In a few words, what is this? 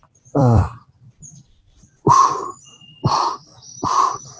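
breathing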